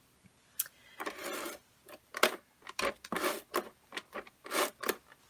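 Tape runner drawn in short strokes across cardstock, laying down adhesive: a few short noisy strokes with sharp clicks between them.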